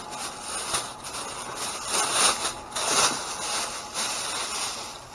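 Rustling and scraping of discarded food packaging as it is rummaged through and handled, with two louder rustles about two and three seconds in.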